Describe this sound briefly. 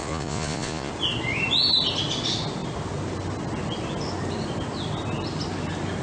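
Small birds chirping at a nest.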